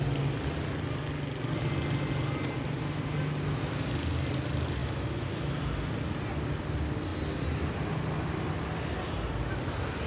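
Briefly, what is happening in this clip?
Street traffic: car and motorcycle engines running and passing on a city avenue, with a steady low engine rumble.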